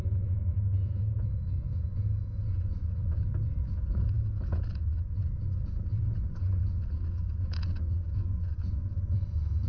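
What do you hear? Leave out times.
Volvo truck's diesel engine and road noise heard from inside the cab as a steady low rumble while driving slowly. A few brief knocks or rattles sound over it.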